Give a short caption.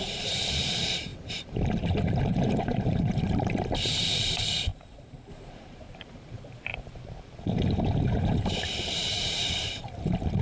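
A scuba diver breathing through a regulator underwater. About six slow breaths, each a bubbly rumble of exhaled air and a shorter hiss from the regulator.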